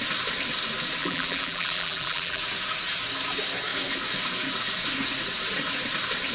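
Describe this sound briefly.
Dental suction and the water spray of an ultrasonic scaler during tartar removal.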